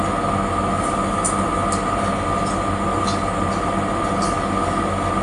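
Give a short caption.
Steady background hum with a faint high whine, broken by a few faint light clicks as small stones are handled and pressed onto a plastic hair clip.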